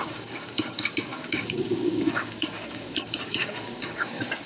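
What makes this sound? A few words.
stylus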